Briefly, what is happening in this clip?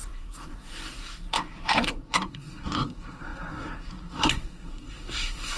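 Hand work on a rubber intake hose and its metal fittings: a hose pick tool scraping and clicking while the hose is twisted onto its connection, heard as irregular clicks, light knocks and rubbing.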